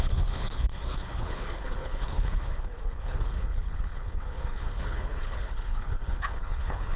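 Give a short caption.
Kubota M6040SU tractor's diesel engine running steadily under load while it pulls a disc plough through dry soil.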